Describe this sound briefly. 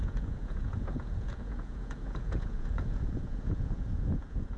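Strong wind buffeting the microphone on a sailing yacht under way in rough weather: a loud, continuous low rumble with uneven gusty thumps.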